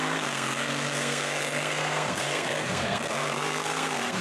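Mega truck's engine held at steady high revs as the truck slides on dirt, then revs dropping and picking up again several times in the second half.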